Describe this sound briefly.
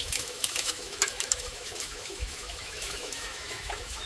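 Scattered clicks and rustling.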